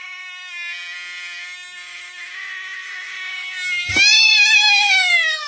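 Cat yowling in a standoff with another cat through a screen door: a long, steady low yowl, then a thump about three and a half seconds in and a louder yowl that rises and then falls in pitch.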